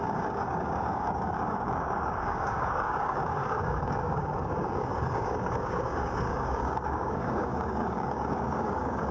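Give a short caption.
Underwater hull-cleaning brush machine running against a ship's hull, heard through the water as a steady rushing noise.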